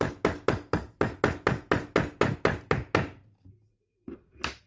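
Hammer striking a metal stamp to punch letters into an aluminium card: a rapid run of about fourteen blows, roughly four a second. After a short pause come two more blows near the end, the last leaving a brief high ring.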